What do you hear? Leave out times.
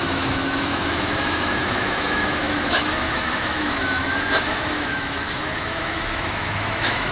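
Heavy trucks' diesel engines running slowly through a sharp bend, a steady rumble with a wavering engine note over traffic noise.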